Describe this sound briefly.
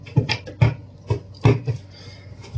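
Tarot cards being handled, drawn from the deck and laid down: a string of irregular sharp clicks and taps.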